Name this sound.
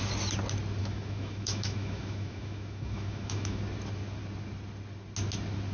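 button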